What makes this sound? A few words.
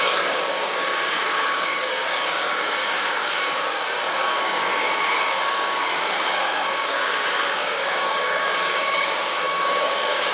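hair dryer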